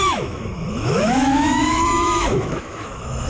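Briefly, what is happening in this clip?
FPV racing quadcopter's four brushless motors and propellers (T-Motor F60 Pro II 2500kv), heard from its own onboard camera, whining up and down in pitch as the throttle is punched and chopped several times during acrobatic flight.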